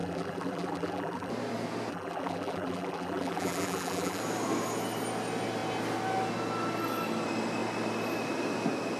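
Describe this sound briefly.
New York subway trains, an R68 B express and an R160 Q local, pulling out together on adjacent tracks: a steady rumble of wheels and motors.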